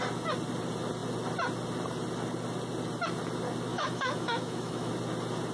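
Tabby cat chirping at prey it is watching: seven short, high, falling chirps, the last three in quick succession.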